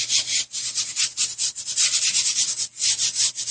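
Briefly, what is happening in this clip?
Fingers and palm rubbing soft chalk pastel into paper to blend it: a hissing scratch in quick back-and-forth strokes.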